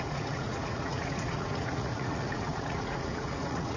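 Coconut curry sauce simmering in a pan on the stove, a steady bubbling hiss.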